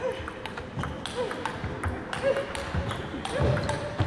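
Table tennis rally: the ball clicking off the bats and the table in a quick, irregular series, with short squeaks of shoes on the sports hall floor in between.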